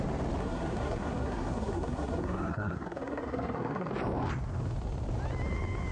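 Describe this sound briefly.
Loud, steady helicopter rotor and turbine noise heard from inside the cabin, with wind rushing in at the open door.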